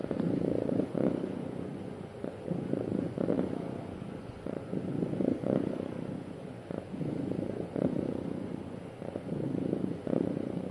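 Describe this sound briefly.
Domestic cat purring.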